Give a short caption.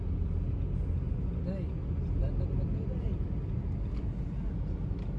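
Car cabin noise while driving at road speed: a steady low rumble of tyres and engine heard from inside the car.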